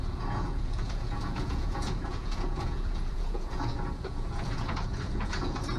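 Land Rover Defender engine running at low revs, crawling along a rough track, with branches and leaves repeatedly scraping and snapping against the vehicle.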